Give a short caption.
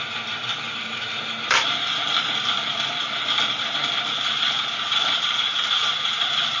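Pro-Ject VC-S record-cleaning machine: the platter drive runs with a steady whine of several tones and a few sharp clicks. This running noise has grown worse after about 60 records.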